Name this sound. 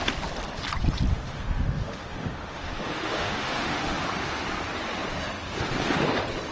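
waves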